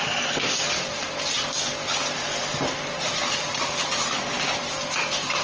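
Cardstock being handled and pressed by hands: faint scattered rustles, scrapes and small taps of paper on paper and on a cutting mat, the sharpest click less than half a second in.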